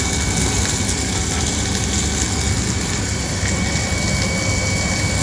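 Onions frying in oil in a small pot over a wood fire: a steady sizzling hiss.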